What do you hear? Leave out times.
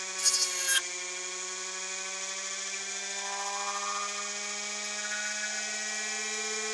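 Air-core motor generator running with a steady whine whose pitch creeps slowly upward.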